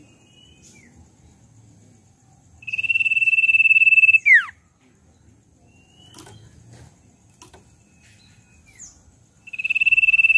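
Common iora whistling. A long, steady whistle of about a second and a half ends in a quick falling note, about two and a half seconds in, and a second one begins near the end. Softer short calls that slide downward come in between.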